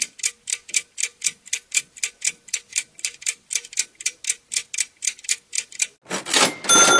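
Clock-like ticking of a quiz countdown timer, about four ticks a second. About six and a half seconds in it stops, and a short whoosh and a bell-like chime follow, ringing out slowly as the answer is revealed.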